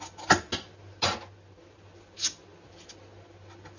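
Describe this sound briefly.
Fibrous palmyra sprout strips being pulled apart and handled on a wooden chopping board: dry rustling and crackling, with a few sharp snaps.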